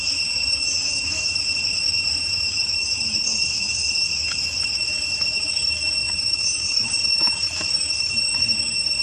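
Insects droning in a steady, high-pitched chorus of several unchanging tones, with a few faint ticks.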